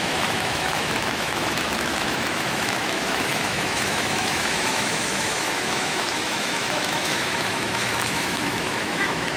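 Steady rain falling on wet pavement, with scattered close raindrops ticking.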